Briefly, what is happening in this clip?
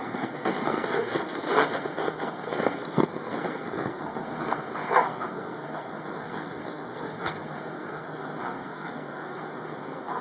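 Two dogs playing in deep snow.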